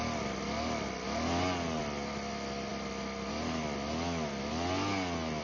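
Miniature two-cylinder four-stroke nitro model engine running at high revs. The revs swing up and down repeatedly as the carburetor is worked by hand.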